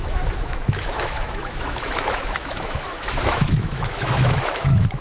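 Wind buffeting the microphone in uneven gusts, over small waves lapping at a lake shore.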